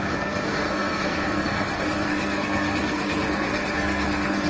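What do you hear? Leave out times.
Insert face mill on a 1950s SIP Hydroptic No 6 jig borer taking a 0.1 mm skim cut across a welded plate: the spindle's steady hum under the noisy chatter of the inserts cutting metal.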